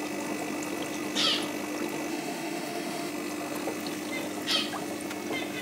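Steady low hum and faint bubbling of an aquarium air pump and sponge filter, with two short hissing bursts about a second and a half and four and a half seconds in.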